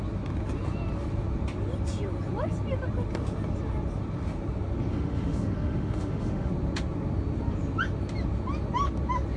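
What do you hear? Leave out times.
Airbus A330-223's Pratt & Whitney engines running at low ground power, heard inside the cabin as a steady low rumble.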